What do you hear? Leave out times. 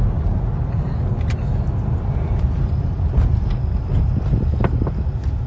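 Car cabin road noise while driving.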